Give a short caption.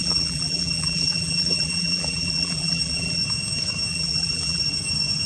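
Steady, unbroken high-pitched insect drone with a low rumble beneath it.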